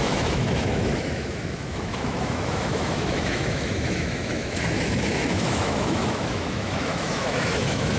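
Small waves breaking and washing up a sandy beach, the surf swelling and easing a few times.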